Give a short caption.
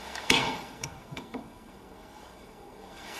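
Wooden strips of a laminated ash-and-walnut bow being handled on a wooden workbench: irregular bursts of wood rubbing, sliding and knocking, with quiet gaps between.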